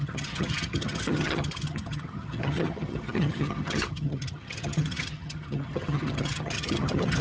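Wind buffeting the microphone on a small boat, with scattered irregular knocks and clicks from gear and the hull.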